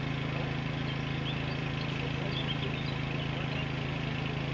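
A steady low mechanical hum of an engine or motor running without change, with a few faint high chirps above it.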